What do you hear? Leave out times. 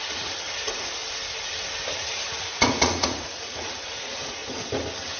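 A steel spatula stirring and scraping chickpeas and potato pieces in an aluminium kadai, with repeated clinks and scrapes against the metal pan.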